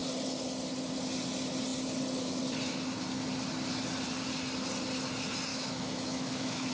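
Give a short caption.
Fire department rescue helicopter running on the ground, a steady, unbroken engine-and-rotor noise.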